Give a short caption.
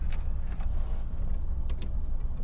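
Small clicks and rustling of plastic wiring-harness connectors being handled by hand, over a steady low hum.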